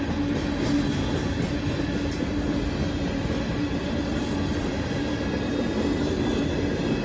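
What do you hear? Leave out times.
CSX grain train of covered hopper cars rolling past: a loud, steady rumble of steel wheels on rail, with a faint steady tone running through it.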